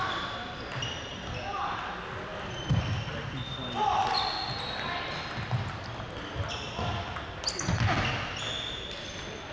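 Table tennis rally in a large, echoing gym: the ball clicks off the paddles and table in quick exchanges, with the loudest hits about two and a half seconds in and again about seven and a half seconds in, amid short shoe squeaks on the wooden floor and hall chatter.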